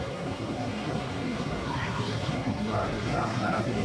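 Breaking surf and wind on the microphone, a steady low noise, under the chatter of a beach crowd. A few high voices call out near the end.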